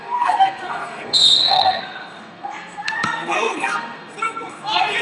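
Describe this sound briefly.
Voices of spectators and coaches calling out, echoing in a large hall, over dull thuds of wrestlers' bodies hitting the mat.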